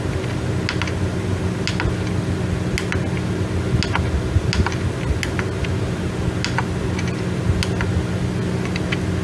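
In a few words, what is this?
push button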